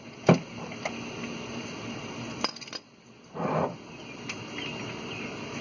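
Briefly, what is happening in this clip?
Light metallic clinks and jingling from tools and parts being handled during an oil change.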